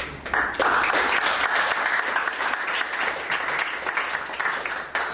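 Applause from a small audience in a room, many hands clapping together. It breaks out just after the start and dies away near the end.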